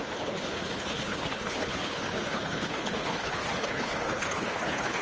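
Large-scale model locomotive and coaches running along the track, the wheels rumbling on the rails as the train passes close by, over a steady background noise of a busy hall.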